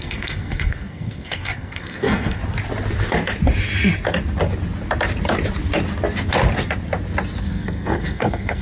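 Irregular knocks, taps and clicks of vinyl siding panels being handled and pressed against the wall, over a low rumble. The loudest knocks come about three and six and a half seconds in.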